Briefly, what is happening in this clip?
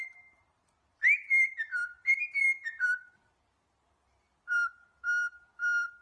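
A Siberian husky howling in a run of long, bending calls.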